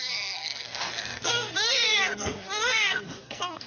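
Newborn baby crying: a fading wail at the start, then two loud, wavering wails in the second half.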